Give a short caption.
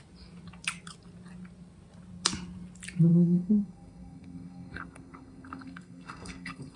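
Close-up chewing and biting of a BBQ Polish sausage sandwich: soft bites into the bun and sausage with many short wet mouth clicks and smacks.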